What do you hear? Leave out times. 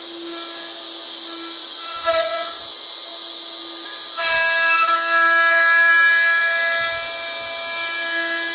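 DeWalt plunge router running, its bit cutting the curved J-slot in a wooden yarn bowl through a template jig.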